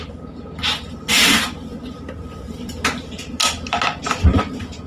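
Rubber curry brush swiping through a bulldog's short coat, a few brisk hissing strokes in the first two seconds. Several sharp clicks and knocks follow about three to five seconds in as the camera is handled.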